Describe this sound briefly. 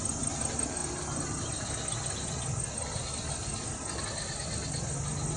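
Diesel locomotive engines running at a distance, a low steady hum that swells and eases, under a constant high-pitched hiss.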